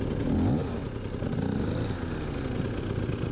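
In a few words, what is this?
dirt bike engine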